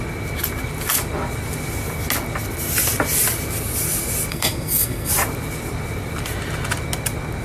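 Gigabyte Aero 15 laptop's metal bottom cover being laid on the chassis and pressed down into place by hand: scattered clicks and taps as it seats, the loudest a little past halfway.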